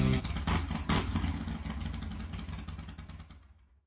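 A motorcycle engine revving, with two sharp bursts about a second in, then running on and fading out.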